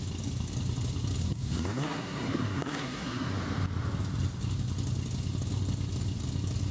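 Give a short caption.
1969 Dodge Charger R/T's 440 big-block V8 running at a loud, steady idle.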